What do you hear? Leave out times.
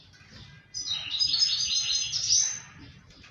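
Moroccan goldfinch (European goldfinch) singing.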